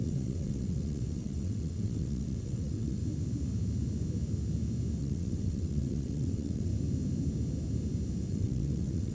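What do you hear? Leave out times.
Steady low rumble of road and engine noise from a car driving along, heard from inside the car.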